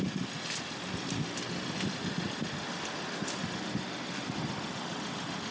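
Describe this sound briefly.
Steady outdoor background rumble.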